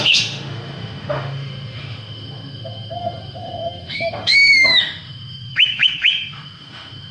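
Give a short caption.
Caged cucak ranting, a small leafbird kept as a songbird, singing.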